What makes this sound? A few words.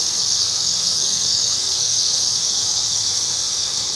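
cicada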